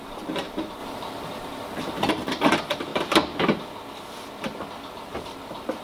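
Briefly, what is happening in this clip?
A sheet-steel wheel-arch repair panel being handled and test-fitted against a car body: scattered metallic clanks, clinks and scrapes in several short clusters.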